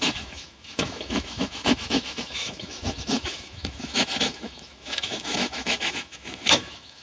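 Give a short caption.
Knife sawing and scraping through a large ripe giant eggplant in many short strokes.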